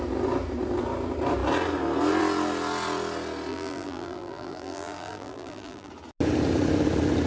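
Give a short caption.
Honda RC213V MotoGP bike's V4 engine catching and being revved up and down. After a cut, it is held at high steady revs for a practice start.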